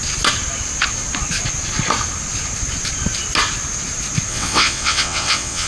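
Tennis ball being struck with a racket and bouncing on the hard court: a series of sharp pops at irregular gaps of a second or so, the loudest about halfway through. A steady high insect trill runs underneath.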